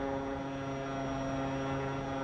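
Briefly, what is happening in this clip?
Motor and propeller of a small R/C flying wing heard from its onboard camera: a steady buzz with a thin high whine over wind rush.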